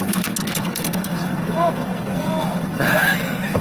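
A steady low hum under faint, distant voices, with a quick run of sharp clicks and knocks in the first second, the sound of handling on a boat deck.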